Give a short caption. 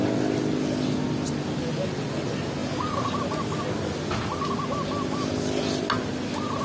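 A bird calling in the background.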